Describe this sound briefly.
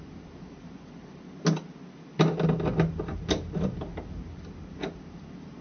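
Hand tools clicking and knocking against the metal fittings of a transfer-case shifter bracket under a Jeep, in irregular strikes, while nuts are worked on. A low rumble comes and goes in two long stretches.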